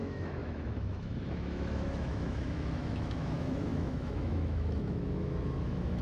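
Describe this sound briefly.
Polaris Sportsman 1000 ATV's twin-cylinder engine running under way on a dirt trail, heard from the rider's seat. The engine note rises and falls with the throttle.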